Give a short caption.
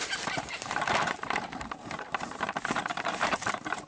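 Dense crackling rustle of dry leaf litter and brush, mixed with junglefowl wings flapping.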